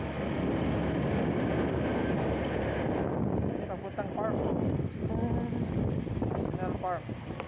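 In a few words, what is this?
motorcycle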